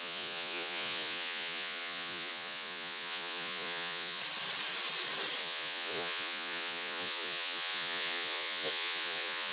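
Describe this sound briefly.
Fried tilapia pieces sizzling steadily in hot oil and spiced onion masala in a karahi as a spatula stirs them in.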